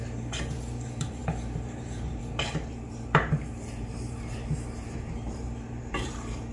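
Wooden spoon stirring a thin coconut-milk sauce in a stainless steel skillet, with a few light knocks of the spoon against the pan; the strongest come about three seconds in. A steady low hum runs underneath.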